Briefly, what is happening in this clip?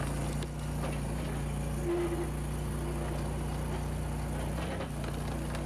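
Gas engine of a hydraulic log splitter with a regen valve, running steadily at working speed as the ram pushes a large log through the splitting wedge.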